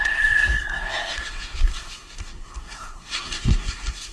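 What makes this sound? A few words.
rooster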